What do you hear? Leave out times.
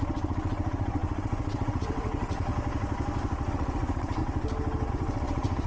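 Motorcycle engine running steadily at low speed, a fast even beat with no revving, while the bike rolls over a rutted mud track. A few faint clicks are heard over it.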